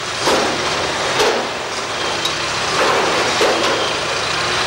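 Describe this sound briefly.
Liebherr R964 demolition excavator's diesel engine and hydraulics running hard, with repeated crashing and clattering of brick and rubble as the grab tears down a wall.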